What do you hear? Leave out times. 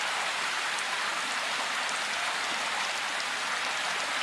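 Steady rain falling, an even hiss with a few faint ticks scattered through it.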